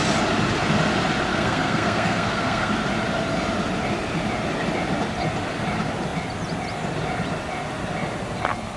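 An electric train runs past on the line, its rumble fading steadily as it moves away.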